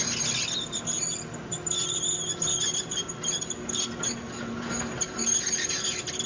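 2001 Kobelco SK330LC excavator at work: a high metallic squealing that comes and goes, over the hum of its Mitsubishi six-cylinder turbo diesel, with rapid clanking throughout.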